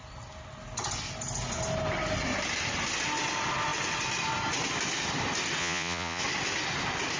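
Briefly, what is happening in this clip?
Passenger train passing at speed: a loud rush with a fast, even clickety-clack of wheels over rail joints.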